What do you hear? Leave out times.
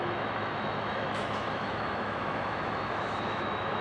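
Boeing 767 freighter's jet engines running during pushback: a steady roar with a whine that rises slowly in pitch.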